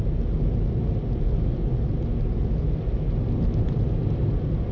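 Steady low rumble of a car driving along a road, its tyre and engine noise heard from inside the cabin.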